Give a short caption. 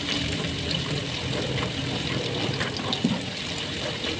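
Shallots and garlic sizzling as they are sautéed in hot oil in a pan.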